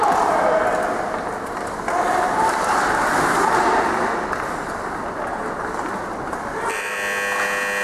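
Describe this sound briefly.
Ice hockey game sounds: players' shouts over skates scraping on the ice.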